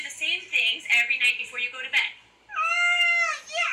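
High-pitched Sesame Street character voices from a television, followed by one long drawn-out high-pitched call about three seconds in.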